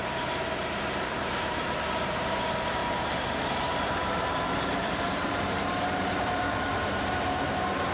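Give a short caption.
Class 66 diesel-electric locomotive, its two-stroke V12 engine running under load, passing close by with a ballast train.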